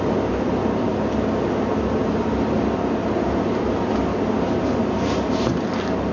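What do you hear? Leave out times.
Steady, loud mechanical rumble of running machinery.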